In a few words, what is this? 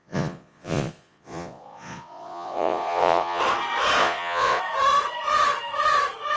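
laughter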